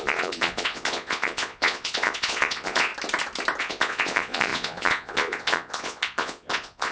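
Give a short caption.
A small audience clapping.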